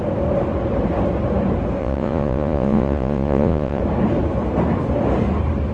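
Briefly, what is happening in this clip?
Toei Mita Line 6500 series train running, heard inside the passenger car.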